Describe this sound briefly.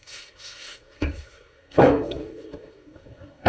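Hands cleaning a hair dryer motor.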